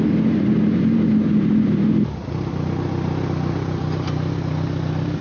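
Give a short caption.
Motorcycle engine heard from a bike on the move.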